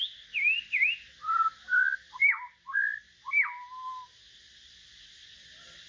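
A caged songbird singing a run of about eight loud, clear whistled notes that slide up and down in pitch, for about four seconds, then falling silent.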